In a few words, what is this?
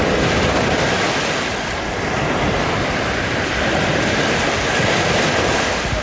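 ocean waves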